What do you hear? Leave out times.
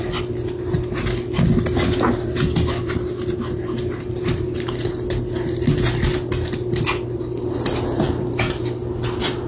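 Two small dogs play-wrestling on a hard floor: irregular scuffling and claw clicks, with panting. A steady low hum runs underneath.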